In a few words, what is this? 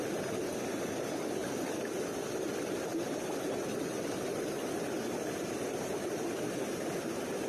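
river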